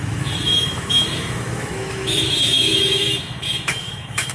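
Street traffic: a steady engine rumble, with a vehicle horn sounding for about a second and a half around one and a half seconds in. Two sharp knocks come near the end.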